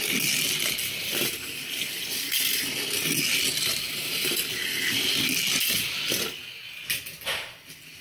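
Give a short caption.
Hot Wheels die-cast toy cars rolling down orange plastic track, a rattling roll that swells to three louder clatters.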